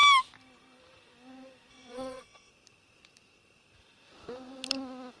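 A single short, high squeak from a roe deer call, dropping slightly in pitch at its end, blown to lure a buck. Then flying insects buzz past near the microphone, once briefly about two seconds in with a rising pitch and again for nearly a second near the end.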